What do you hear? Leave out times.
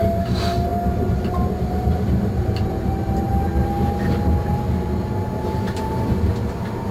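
Meitetsu Panorama Car electric train running on the rails.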